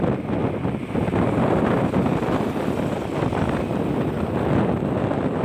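Wind buffeting the microphone of a moving motorcycle, a dense fluttering rush over the motorcycle's road noise.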